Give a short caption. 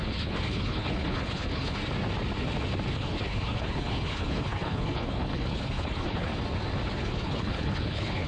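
Steady drone of a derny pacing motorbike's engine running just ahead of a racing bicycle, mixed with heavy wind rushing over the camera microphone at racing speed.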